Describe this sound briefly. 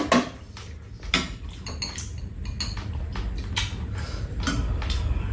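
Metal spoons and chopsticks clinking and scraping against bowls and a stainless-steel tray while eating, in scattered, irregular clicks over a steady low background rumble.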